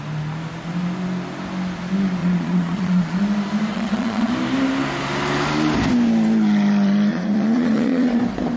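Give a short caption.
Lamborghini Aventador LP750-4 SuperVeloce's 6.5-litre V12 through its factory race exhaust, revving up as the car pulls away.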